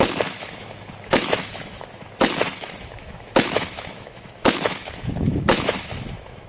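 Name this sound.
pistol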